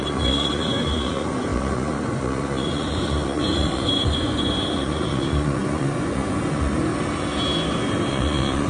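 Missilecnc CNC router spindle running as a small bit carves a wooden relief panel: a steady hum under dense machine noise, with a thin high tone that comes and goes three times.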